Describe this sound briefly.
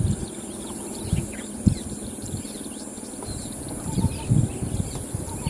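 Open-air ambience.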